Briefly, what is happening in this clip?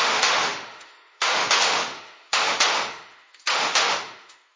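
Glock 30S .45 ACP pistol fired in double taps.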